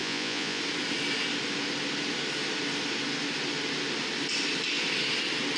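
Steady roar of a glass studio's glory-hole burners and furnace with the exhaust fans running, with a few short metal clinks about four and a half seconds in.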